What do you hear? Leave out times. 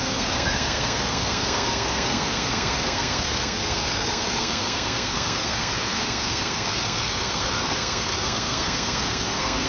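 Steady, even hiss of broadband noise.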